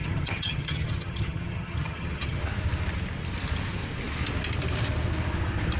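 A metal snake hook poked and dragged through dry leaves and twigs by a brick pile: scattered crackles and light clicks, a cluster about half a second in and more near the middle, over a steady low rumble.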